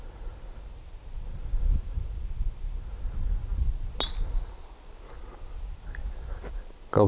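Golf club striking a ball off the tee: a single sharp, ringing click about halfway through, followed near the end by a brief exclamation from a person.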